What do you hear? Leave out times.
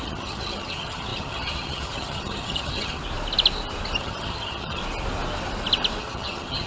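Finches calling.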